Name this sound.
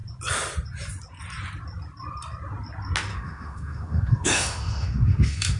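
breathing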